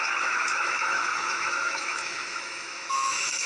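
Construction-site background noise from the played video: a steady hiss that fades away. About two and a half seconds in, after a cut to a concrete mixer truck discharging, the noise returns louder with a few short, high, even-pitched beeps.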